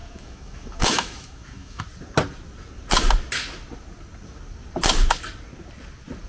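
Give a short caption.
An airsoft replica of a World War II M1 carbine firing about five sharp, snappy shots at irregular intervals.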